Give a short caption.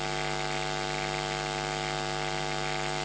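Steady electrical mains hum with many evenly spaced overtones, unchanging throughout.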